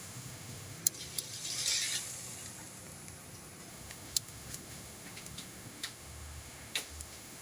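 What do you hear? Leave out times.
Charcoal and wood fire crackling under a green bamboo tube of frog meat cooking pansuh-style, with sparse, irregular sharp pops over a faint low rumble. The tube's contents are coming to the boil.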